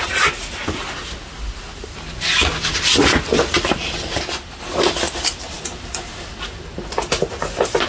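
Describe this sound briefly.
Kraft paper mailers and envelopes being handled and laid out on a desk.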